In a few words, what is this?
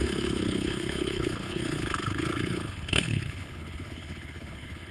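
ATV engine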